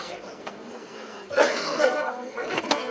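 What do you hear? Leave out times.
Several people talking at once, an overlapping chatter of voices that dips somewhat quieter.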